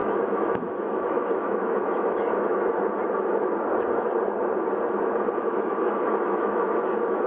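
Steady rushing cabin noise of an airliner in flight, engines and airflow heard from inside the cabin, with a faint steady hum.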